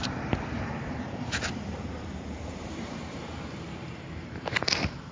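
Steady low rumble of outdoor background noise, with a few short clicks near the start, about one and a half seconds in and again about four and a half seconds in.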